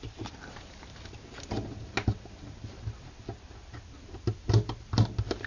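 Scattered small clicks and taps from fingers handling a carbon monoxide detector's circuit board, the sharpest about one and a half seconds in and two more near the end.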